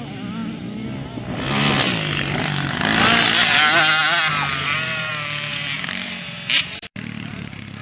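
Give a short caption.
Small-displacement motocross bikes racing past, their engines revving hard with the pitch repeatedly climbing and falling through throttle changes and gear shifts.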